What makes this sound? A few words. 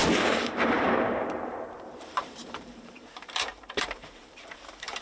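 muzzleloader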